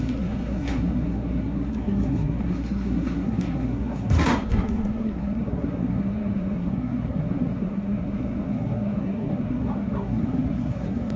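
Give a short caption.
Steady low hum of an indoor lobby's room tone.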